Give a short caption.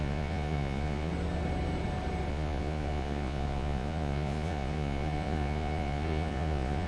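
Docked car ferry's diesel engines running, a steady low drone with a faint higher whine over it.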